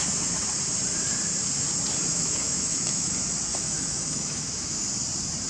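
Steady, high-pitched insect drone, like a cicada chorus, over a low outdoor rumble, unchanging throughout.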